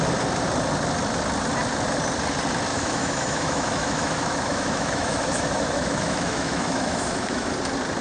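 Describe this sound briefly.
Road traffic at a level crossing.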